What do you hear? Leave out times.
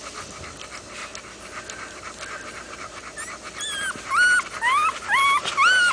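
Newborn boxer puppies squeaking.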